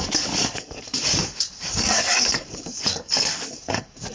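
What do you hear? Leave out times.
A dark metal cake tin with a removable base being handled and its base fitted back in by hand: irregular metal scrapes, taps and clicks.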